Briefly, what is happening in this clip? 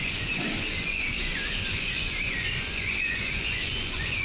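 Dense chorus of many birds chirping over a steady hiss.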